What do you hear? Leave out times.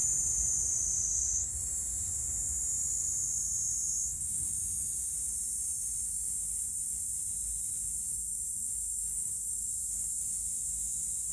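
Steady, high-pitched shrilling of insects in garden vegetation, with a few abrupt shifts in level and pitch.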